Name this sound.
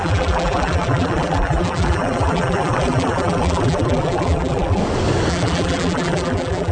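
ocean surf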